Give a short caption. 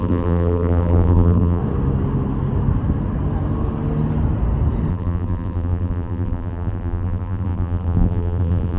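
Road traffic on a town street: cars go by steadily.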